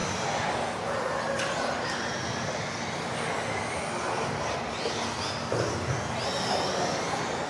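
Several electric RC off-road buggies racing together. Their motors make high whines that rise and fall in pitch as the cars speed up and slow down, over a steady hiss.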